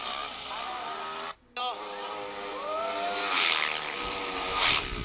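Racing scooter engines revving up in pitch, with people shouting over them and two loud bursts about three and a half and four and a half seconds in; the sound drops out briefly and fades near the end.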